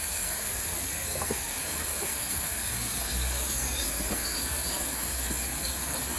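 Small waterfall splashing steadily over a stone ledge into a creek pool, with a few faint, short bird chirps above it.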